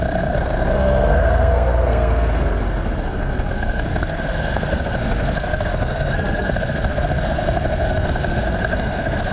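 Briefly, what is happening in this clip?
Paramotor engine and propeller running steadily.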